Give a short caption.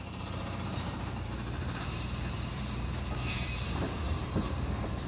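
Excavators working on a building site.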